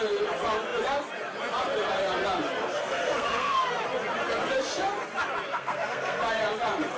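A woman speaking into a microphone over a PA system, with the chatter of a seated crowd under it.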